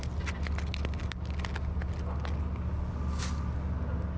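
Crinkling and clicking of a plastic and paper fish-hook packet being torn open and handled, with a short rustle about three and a half seconds in, over a steady low rumble.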